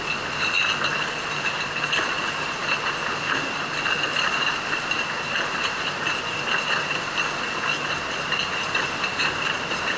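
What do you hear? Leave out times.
Bottling-line machinery running steadily: a constant high whine over a faint low hum, with many small irregular clicks and clinks.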